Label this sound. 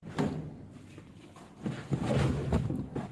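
car door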